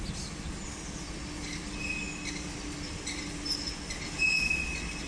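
An approaching train rumbling steadily in the distance, with a few short high squeals, the loudest about four and a half seconds in.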